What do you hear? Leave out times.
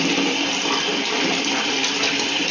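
Tap water running steadily into a bathtub while a cat is washed by hand.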